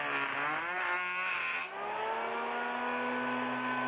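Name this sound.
electric planer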